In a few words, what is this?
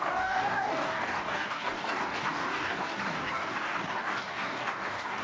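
audience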